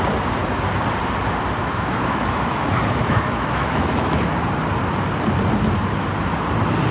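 Steady, distant rumble of a departing diesel-hauled train, with a low engine hum growing clearer near the end.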